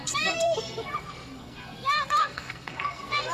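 High-pitched voices calling out in short bursts, about half a second in and again about two seconds in, over outdoor background noise.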